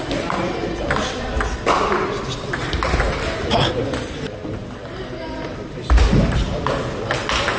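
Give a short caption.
Table tennis ball clicking back and forth off the bats, one faced with medium pimples and one with anti-spin rubber, and off the table in a rapid, irregular run of rallies, echoing in a large sports hall.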